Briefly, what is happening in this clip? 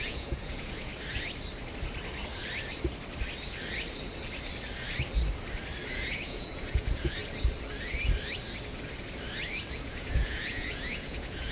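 Outdoor insect chorus: a steady high-pitched drone.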